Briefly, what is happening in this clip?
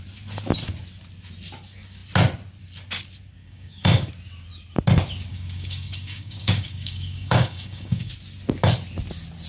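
A large knife chopping raw chicken on a wooden chopping block.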